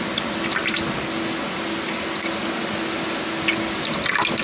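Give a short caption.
Electric pet drinking fountain running: a thin stream of water trickling from its spout into the basin, with a few sharper drips and splashes.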